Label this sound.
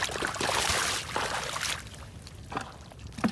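water splashing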